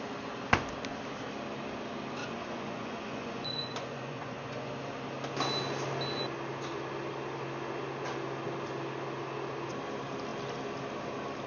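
Oven door shutting with a sharp knock about half a second in. Then a kitchen appliance gives a few short high beeps and runs with a steady low electrical hum.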